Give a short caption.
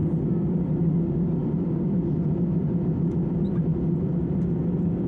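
Jet engines of a twin-engine airliner running at taxi power, heard from inside the cabin as a loud, steady hum and rumble.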